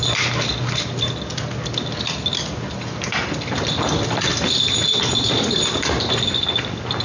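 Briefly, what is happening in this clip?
A corgi running about on hard floors.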